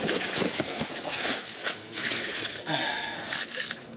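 Water splashing and sloshing irregularly as a freshly hooked pike thrashes at the surface.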